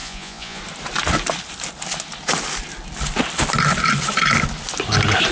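Dry brush and twigs crackling and snapping in scattered sharp clicks as a person crawls and pushes through thick thorny scrub, with rough, heavy breathing close to the microphone.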